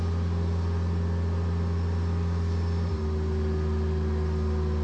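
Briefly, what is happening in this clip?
Aircraft pushback tug's diesel engine running steadily with a deep, even drone.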